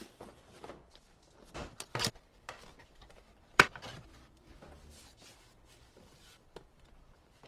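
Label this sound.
drill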